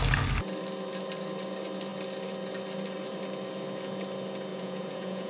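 Small flour-coated wet anchovies deep-frying in hot oil in a pan: a steady sizzle with fine crackling.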